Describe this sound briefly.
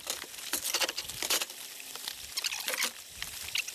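Nylon tent-cot fabric and its carry bag rustling and scraping in quick, irregular crackles as the folded Kamp-Rite tent cot is forced into a tight-fitting case.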